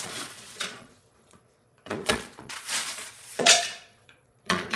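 Knocks, scrapes and clatter of a cardboard box and packing pieces being lifted out of a thin sheet-metal fountain base and set down. The loudest knock comes about three and a half seconds in with a brief ring, and a quick run of clatters follows near the end.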